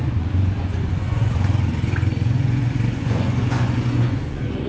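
Street traffic: a motor vehicle engine running close by, a steady low drone.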